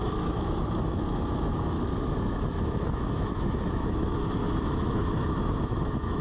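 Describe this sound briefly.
Rental go-kart running at speed around a track: a loud, steady mix of motor and road noise, with a whine that glides up and down as the kart speeds up and slows.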